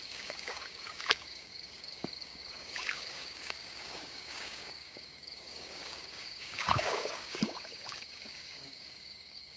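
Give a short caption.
Night insects trilling steadily and high-pitched, over footsteps rustling and splashing through wet grass and weeds, in several bursts.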